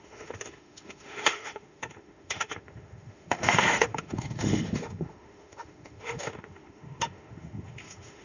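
Light clicks and clinks of cooking utensils and dishes being handled, irregular and scattered, with a short scraping rustle about three and a half seconds in.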